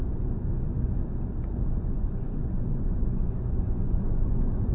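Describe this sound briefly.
Steady road and engine noise inside a moving car's cabin: a low rumble that swells and eases a little with the bends in the road. A faint, steady high-pitched tone runs through it.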